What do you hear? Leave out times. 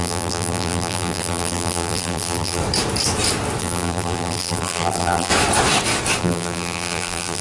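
Fillet knife slicing and scraping through a northern pike on a wooden cutting board, a quick run of short scraping strokes as the fillet is cut away from the fish.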